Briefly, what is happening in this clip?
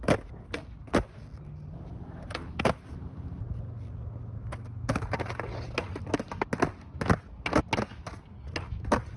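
Skateboard on a concrete skatepark: repeated sharp cracks of the tail popping and the board clattering down as flip tricks (360 flips, nollie 360 shove-its) are tried again and again, with the wheels rolling between attempts.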